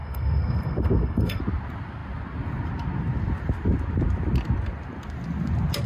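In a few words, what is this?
hand tools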